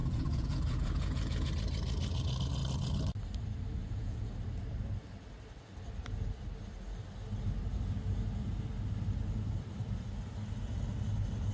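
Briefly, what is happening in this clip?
Classic American cars' engines running with a low rumble as the cars roll past at low speed, one after another.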